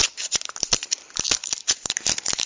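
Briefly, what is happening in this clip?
Foil wrapper of a Pokémon Platinum booster pack being slowly and carefully peeled open by hand, so that it is saved rather than ripped apart.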